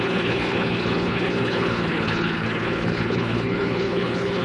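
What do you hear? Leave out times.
John Deere 655 compact tractor's 16 hp diesel engine running steadily, close up, while the tractor tows a roller.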